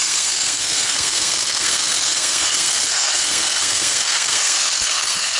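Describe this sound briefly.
Angle grinder with a thin cut-off disc running and cutting into the steel edge of a cleaver blade, with a steady high motor whine over the grinding noise.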